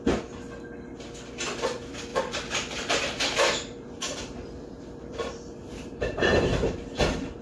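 Kitchen rummaging: irregular knocks, clacks and short rustles of things being handled and set down, with the loudest around the middle and again near the end, over a faint steady hum.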